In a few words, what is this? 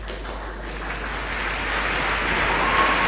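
audience applause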